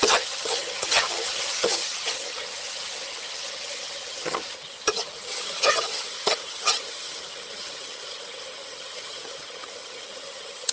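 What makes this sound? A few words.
frying food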